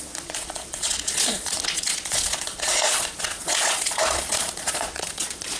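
Wrapping of a football trading-card pack being torn and crinkled open, in faint, irregular crackles.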